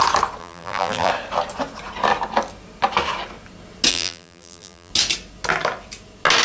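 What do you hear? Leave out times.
Metal slingshot fishing darts and their tin case clinking and rattling as they are handled.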